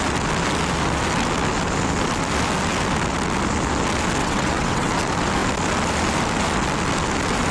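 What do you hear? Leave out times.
Loud, steady wind rush on the microphone of a TVS Raider 125 motorcycle riding near its top speed, about 108 km/h, with cloth flags on the handlebar flapping and the single-cylinder engine running at high revs underneath.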